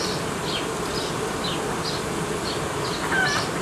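Honeybee colony buzzing steadily over an open hive, its top frames exposed. Short high chirps come faintly about twice a second in the background.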